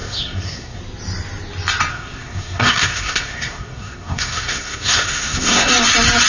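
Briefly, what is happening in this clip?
A hand brush scrubbed back and forth in fast, even strokes against the rusted rim of a motorcycle spoke wheel to clean off the rust.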